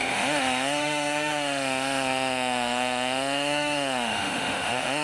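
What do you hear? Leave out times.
Husqvarna 572XP two-stroke chainsaw running near full throttle while cutting into a maple trunk. The engine pitch sags several times as the chain loads up in the wood and climbs back each time it frees.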